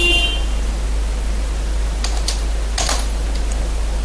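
Computer keyboard keystrokes: a few light clicks about two seconds in, then a louder pair about three seconds in, as a menu item's name is typed and Enter is pressed to move to the next line.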